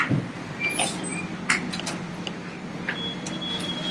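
Room noise with scattered short knocks and clicks, and a faint steady high tone starting about three seconds in.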